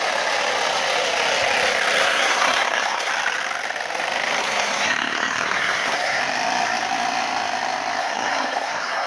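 Plastic bottle fixed against a moving bicycle wheel as a mock motorbike exhaust, buzzing and rattling continuously like a small engine, its pitch rising and falling as the riding speed changes.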